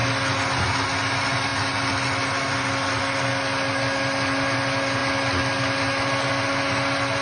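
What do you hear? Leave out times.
Decen multifunction kitchen robot's blender running steadily at speed, its motor giving a constant whirring hum as it blends a wet, grainy mixture in the jug.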